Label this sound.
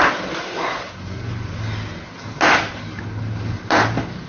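knife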